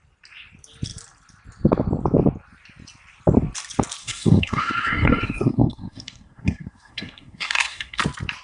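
A freshly landed fish flopping on dry leaves and bare soil: irregular bouts of slaps, knocks and rustling with quiet gaps between them. A brief high-pitched call sounds midway.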